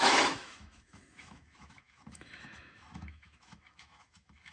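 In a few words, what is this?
drain plug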